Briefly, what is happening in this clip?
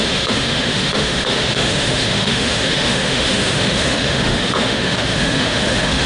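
Diced meat frying in deep oil in a wok, with a steady sizzle, broken by frequent sharp clicks and scrapes of a metal ladle stirring against the wok.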